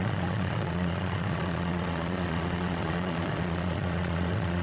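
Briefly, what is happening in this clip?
Mahindra Turbo 595 tractor's four-cylinder diesel engine running steadily while it drives the hydraulic tipper raising the loaded trailer bed.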